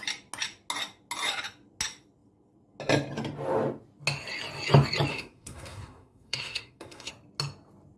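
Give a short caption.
A spoon knocking and scraping against ceramic and glass mixing bowls as cooked leeks and rice are scraped out and stirred together.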